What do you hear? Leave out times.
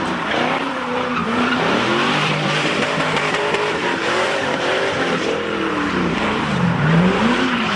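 Cars doing donuts on a dirt lot, engines revving up and down over and over under wheelspin, with the tyres skidding.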